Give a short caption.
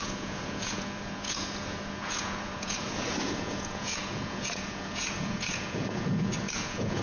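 Hoof trimming on a cow.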